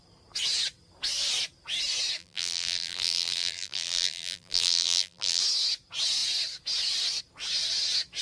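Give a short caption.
Mongoose calling.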